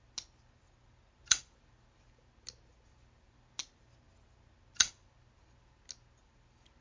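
Kubey folding knife being worked by hand, its blade and lock giving seven sharp clicks about a second apart, two of them louder than the rest.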